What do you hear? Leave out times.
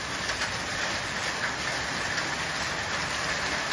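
Heavy rain pouring onto paving and puddles: a steady, dense hiss with scattered sharp drop impacts.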